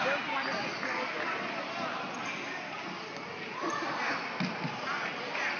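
A basketball bouncing a few times on a hardwood gym floor, with voices echoing in the hall.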